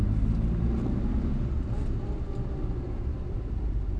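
A 1962 Morris Minor's BMC A-series four-cylinder engine running steadily under way, heard from inside the cabin as a low rumble. The engine is not yet warmed up after a cold start and runs smoothly since a loose coil wire was fixed.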